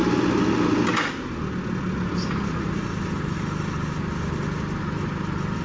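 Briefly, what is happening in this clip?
A Cat C5000 forklift's engine runs steadily.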